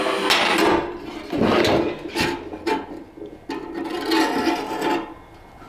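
A few sharp metal knocks as the ammo-can stove is handled, then several scraping strokes as the sheet-metal air-valve disc on the stove door is turned against the door.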